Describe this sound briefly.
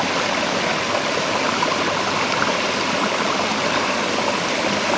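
Mountain river running steadily: an even, constant wash of flowing water.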